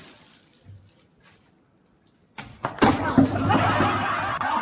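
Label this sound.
fall and laughter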